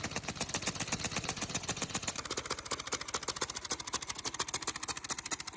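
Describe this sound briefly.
Small go-kart engine running with its exhaust blown through a brass trumpet, rapid even firing pulses throughout.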